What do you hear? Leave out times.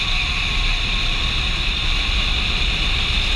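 Steady rush of wind over a helmet-mounted camera on a motorcycle riding at road speed. The motorcycle engine's note rises and falls faintly and slowly underneath.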